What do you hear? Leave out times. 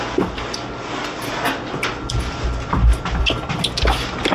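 Scattered light clicks and knocks of movement at a doorway.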